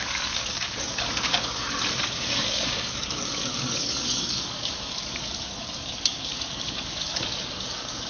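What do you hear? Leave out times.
Water spraying from a fireman-style hose nozzle onto a car wheel and tyre, a steady spray with splashing as it rinses off the wheel cleaner and brake dust.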